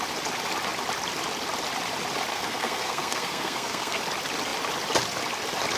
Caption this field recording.
A stream in Shubie Park in late summer.